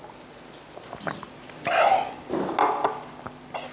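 A man taking a drink from a glass, with soft mouth and swallowing sounds. There is a sharp click about three seconds in and a few small knocks.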